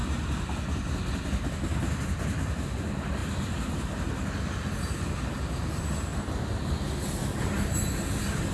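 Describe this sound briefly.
Freight cars of a long mixed freight train rolling past on steel rails: a steady, loud rumble of wheels on track.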